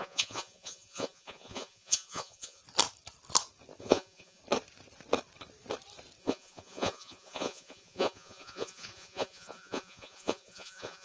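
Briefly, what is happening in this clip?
Raw carrot being crunched and chewed close to the microphone.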